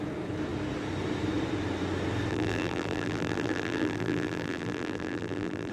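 Steady low hum and rumble of room ambience, with a faint thin tone above it and no distinct events.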